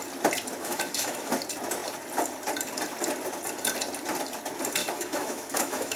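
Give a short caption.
Beko WMB81445L washing machine in its main wash, the drum turning and tumbling a load of laundry through the wash water, with splashing and sloshing over the motor's running.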